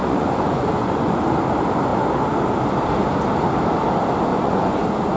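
Steady road traffic noise: an even rumble of passing and idling vehicles, with no distinct events.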